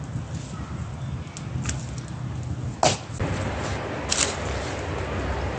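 A single sharp knock about two and a half seconds in, then a shorter scraping crackle about a second later: a wooden post being knocked and worked in among the stones of a dry-stone wall.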